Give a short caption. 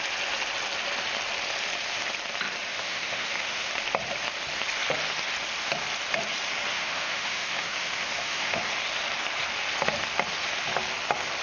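Sliced carrots and red pepper sizzling in hot sesame oil in a wok with dark mushroom soy sauce just added, stirred with a wooden spatula that knocks against the pan now and then.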